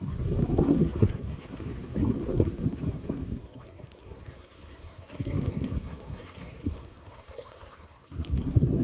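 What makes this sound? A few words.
wind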